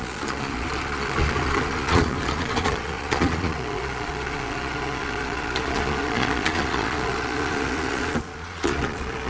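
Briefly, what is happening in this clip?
Garbage truck engine running steadily, with sharp knocks and clanks at irregular moments throughout.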